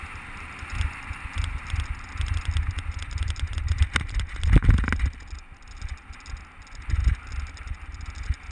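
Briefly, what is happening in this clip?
Mountain bike ridden fast over a dry, loose trail of pebbles on sand: wind buffeting the microphone with a low rumble, tyres crunching over gravel and the bike rattling over bumps.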